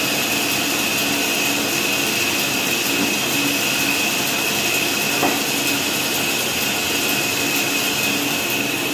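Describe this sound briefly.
A heavy-duty three-wheel bandsaw with 12-inch wheels running with no load: a steady whirring with a constant high whine.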